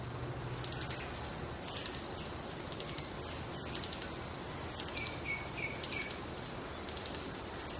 Hunua Ranges, New Zealand - Rosella & Cicadas
7 September 2008, ~10:00